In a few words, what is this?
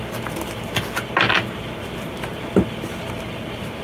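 desk handling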